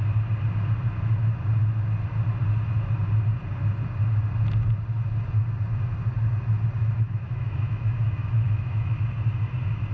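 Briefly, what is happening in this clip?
Mazda RX-8's rotary engine and road noise heard from inside the cabin while cruising at steady highway speed, a steady low drone.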